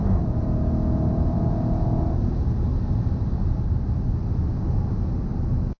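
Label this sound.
car engine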